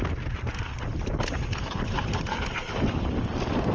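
Wind buffeting the microphone over a mountain bike rolling fast down a loose rocky trail, its tyres crunching and the bike rattling over stones in many short clicks.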